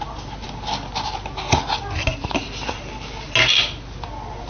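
Light handling of a small plastic livestock pot and the paper tissue inside it: a few small plastic clicks and ticks, and a short crinkly rustle of the paper about three and a half seconds in.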